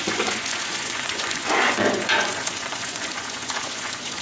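Eggs, diced onion and sliced potatoes frying on a hot Blackstone flat-top griddle: a steady sizzle, with a couple of louder short sounds about two seconds in.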